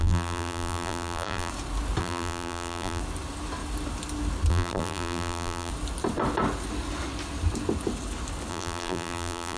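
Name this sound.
frying food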